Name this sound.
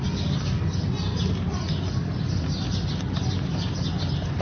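paper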